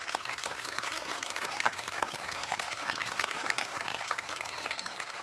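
Crowd applauding: many people clapping at once in a steady patter that dies down near the end.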